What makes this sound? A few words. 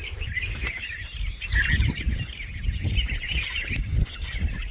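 birds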